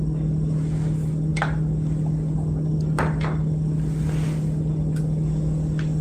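A few light clicks and taps of sunglasses frames being lifted off and set down on a glass-topped kitchen scale and a countertop, with a soft slide in between, over a steady low hum.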